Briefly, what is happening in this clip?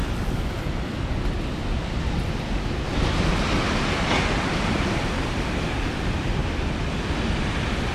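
Atlantic surf breaking on a sandy, rocky beach as a steady hiss, mixed with wind buffeting the microphone as a low rumble.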